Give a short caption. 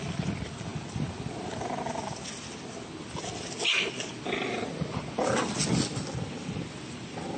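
English bulldog puppies, seven weeks old, growling and grunting in short irregular bursts as they play-fight in grass.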